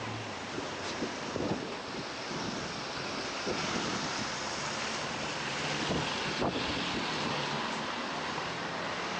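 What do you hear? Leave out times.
Outdoor street ambience: a steady wash of traffic noise.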